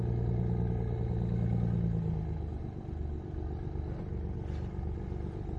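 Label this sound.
engine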